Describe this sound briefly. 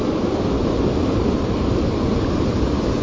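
Steady rushing noise of wind and water, even throughout with no distinct knocks or tones.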